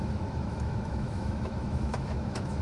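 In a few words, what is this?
truck engine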